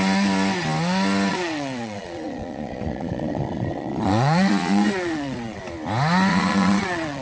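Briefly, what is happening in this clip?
Two-stroke chainsaw cutting into a felled coconut palm trunk.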